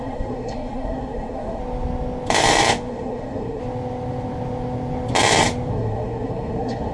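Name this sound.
welder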